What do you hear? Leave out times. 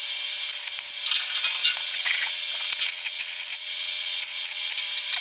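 Welding arc on sheet steel crackling and sputtering irregularly, with a steady high whine.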